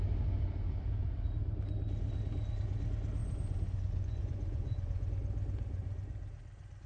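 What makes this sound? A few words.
motorcycle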